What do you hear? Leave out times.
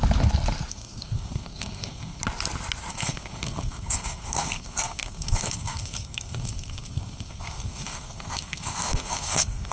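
Footsteps and light clicks while walking a lane, irregular rather than a steady beat.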